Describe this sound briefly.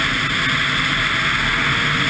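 Ski-Doo MXZ 600 XRS snowmobile engine running, its pitch rising and falling.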